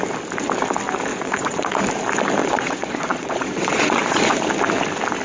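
Pot of sinigang broth with milkfish and water spinach at a full boil, bubbling steadily with many small pops. From about two-thirds of the way in, leafy greens rustle as they are dropped into the pot.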